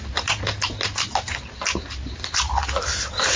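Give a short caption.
Close-up eating sounds of a man eating rice and chicken curry by hand: wet chewing and lip-smacking clicks with occasional crunches.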